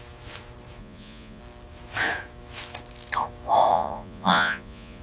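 A woman's soft breathy exhalations, like blowing and sighing, four short breaths between about two and four and a half seconds in.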